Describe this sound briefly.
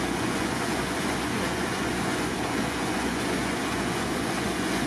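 Flood-control pumps running steadily with a low, even throb, while water gushes out of a large discharge hose into the lake.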